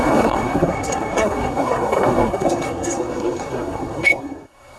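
Aftermath of a car crashing into the back of a truck: a rumbling noise of the wreck fading over several seconds, with scattered small clicks and rattles. A sharp click comes near the end, then the sound cuts off suddenly.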